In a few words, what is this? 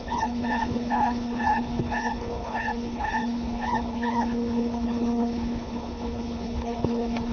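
animal call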